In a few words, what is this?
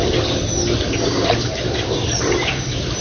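bird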